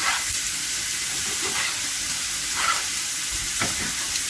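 Small kitchen knife slicing a tomato on a plastic cutting board: about five short, soft cuts spread across a few seconds, over a steady faint hiss.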